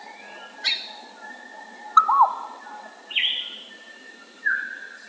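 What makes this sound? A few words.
parrot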